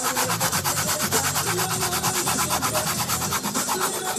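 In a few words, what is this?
pencil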